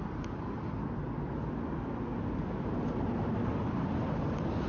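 Steady traffic noise from a city street, with a couple of faint ticks.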